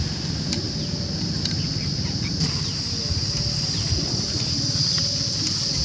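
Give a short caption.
A steady, high-pitched insect chorus in the field.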